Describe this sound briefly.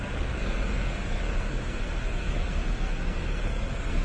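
Car driving along a snowy road: steady engine and road noise with a low hum.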